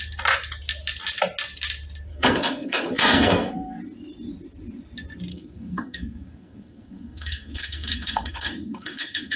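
A gas stove burner is lit with a couple of sharp clicks, the loudest about three seconds in, and then the lit burner gives a steady low rushing hiss. Small clicks and rattles of handling come before the lighting and again near the end.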